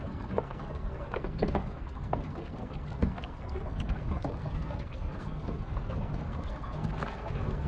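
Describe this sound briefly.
Fishing kayak moving through calm water: a steady swish of water along the hull.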